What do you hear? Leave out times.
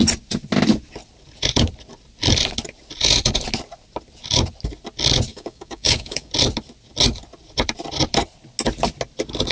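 Hand woodworking on a beech plane body.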